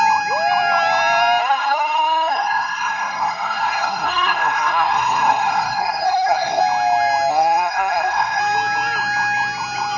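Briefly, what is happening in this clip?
Several emergency-vehicle sirens sounding at once.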